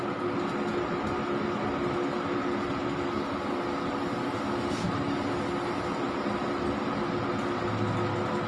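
Wide-format flex banner printer running while printing: a steady mechanical hum with several fixed tones, from the print-head carriage drive and the machine's fans.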